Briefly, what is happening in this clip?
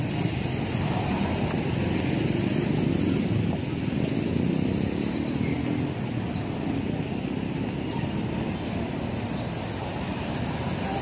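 Steady street traffic: motorcycles and other motor vehicles passing, a continuous hum of engines and tyres.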